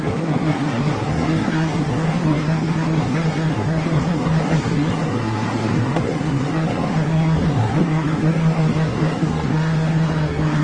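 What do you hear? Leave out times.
Motorboat engine running with a steady low hum, over a constant rush of water and wind.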